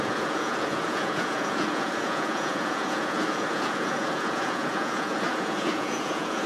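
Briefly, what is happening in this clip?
Reeves circular sawmill running steadily, its large saw blade and drive turning without change in pace.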